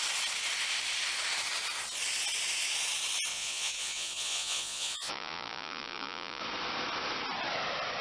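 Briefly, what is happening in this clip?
Oxy-acetylene torch flame hissing steadily as it melts rock into lava.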